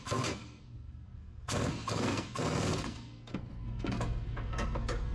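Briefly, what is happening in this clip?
Irregular metal clicks and knocks of hand-tool work on a car, scattered over a steady low hum.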